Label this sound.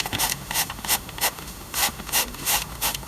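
finger rubbing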